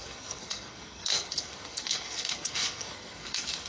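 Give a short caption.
Scattered light clicks and rustles of small thermoplastic pellets and their plastic packaging being handled on a table.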